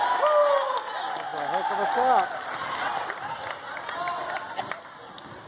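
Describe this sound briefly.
Basketball game sounds on a hardwood gym floor: a ball bouncing and spectator chatter throughout.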